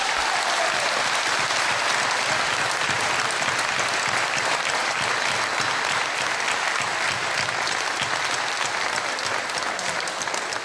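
Audience applauding: dense, steady clapping from many hands that eases off slightly near the end.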